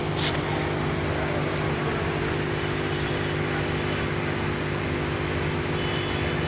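A steady low mechanical hum with a hiss over it, holding an even pitch throughout, with a brief click about half a second in.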